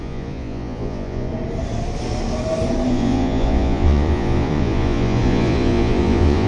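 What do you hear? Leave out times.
Tobu 30000 series electric train pulling out of a station platform and picking up speed.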